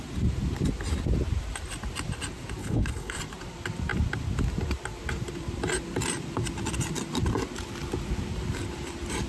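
Honeybees buzzing around an open Layens hive, one hum holding steady close by through the second half, over scattered clicks and knocks of wooden frames and a hive tool being handled.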